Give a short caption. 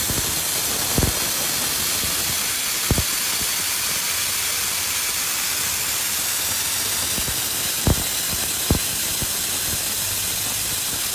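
Steady loud hiss of compressed air-assist blowing from the nozzle of a 150 W CO2 laser head as it cuts through 18 mm birch plywood.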